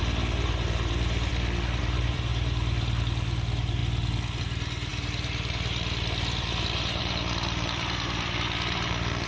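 Zivko Edge 540 aerobatic plane's six-cylinder Lycoming engine running at low power on the ground, propeller turning: a steady low, evenly pulsing throb that dips slightly about halfway through.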